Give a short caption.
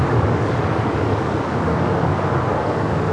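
City park ambience: a steady wash of distant traffic with no single event standing out.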